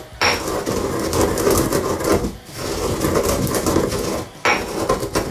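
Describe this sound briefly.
Pestle pounding and grinding mixed peppercorns and coarse salt in a stone mortar: a continuous gritty crunching with a few sharper knocks of stone on stone.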